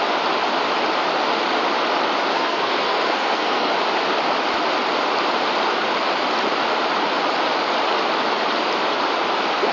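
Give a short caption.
Shallow, rocky river running in riffles over stones: a steady rush of water.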